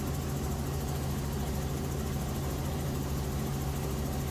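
Light helicopter in cruising flight heard inside the cabin: a steady, loud drone of engine and rotor with a low hum and a fast, even low beat.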